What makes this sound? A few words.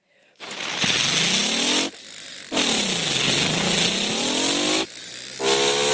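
siren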